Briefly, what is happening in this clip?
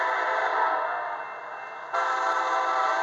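Diesel locomotive air horn on a BNSF SD70ACe sounding two long blasts.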